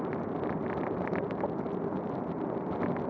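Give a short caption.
Bicycle riding on a wet road in the rain: steady tyre and road noise with wind on the microphone and a steady hum, broken by scattered sharp ticks and knocks.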